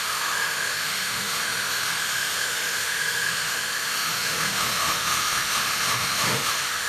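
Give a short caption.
A handheld cordless power tool running almost without a break, its motor pitch stepping up and down as it works at the base of an old kitchen faucet being removed.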